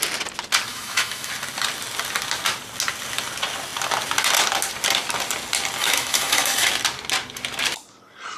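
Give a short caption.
A powdered sheet of transfer paper rustling and crinkling as it is handled.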